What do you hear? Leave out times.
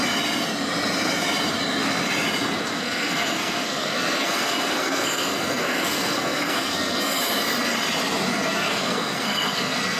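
Double-stacked container wagons of a freight train rolling past close by: a loud, steady rumble of steel wheels on rail, with wavering high-pitched tones over it.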